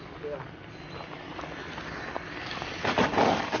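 Losi Promoto MX RC motorcycle running on loose gravel, its tyres hissing over the stones and getting louder. About three seconds in comes a louder burst of scrabbling gravel as the bike slides wide through a tight U-turn, a slide the driver puts down to the full gyro setting.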